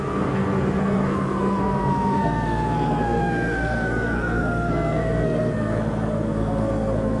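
An emergency-vehicle siren winding down, its pitch falling slowly throughout, over a steady rushing noise from the fire scene and a low hum.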